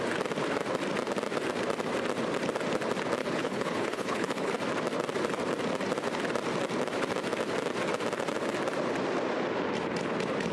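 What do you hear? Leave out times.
Fireworks display.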